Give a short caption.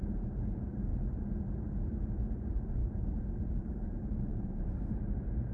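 Steady low road and tyre rumble of a BMW i4 M50 electric car cruising, heard inside the cabin.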